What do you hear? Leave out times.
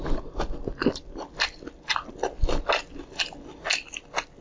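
A person chewing a mouthful of milk-soaked Fruity Pebbles crisp rice cereal close to the microphone, with many quick, crisp crunches.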